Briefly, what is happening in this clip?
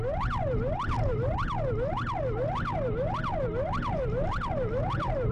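Emergency vehicle siren in a fast yelp.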